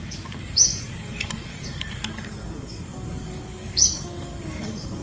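A bird calling: a short, sharp, high chirp, given twice about three seconds apart, over a thin steady high whine and a few faint clicks.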